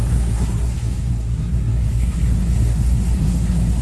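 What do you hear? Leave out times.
Car engine idling steadily, with a deep, even hum that does not change in pitch.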